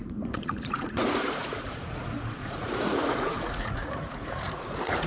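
Water lapping and splashing against a boat, with a few sharp clicks about half a second in and another near the end.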